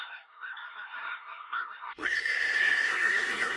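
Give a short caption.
A run of different animal calls, cut together one after another with abrupt changes.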